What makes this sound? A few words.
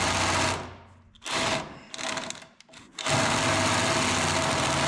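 drill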